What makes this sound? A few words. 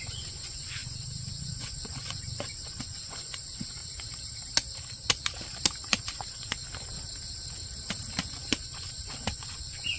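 insects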